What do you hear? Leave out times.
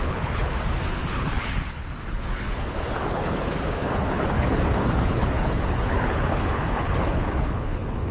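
Continuous deep rumble of the concrete cooling towers collapsing after their implosion.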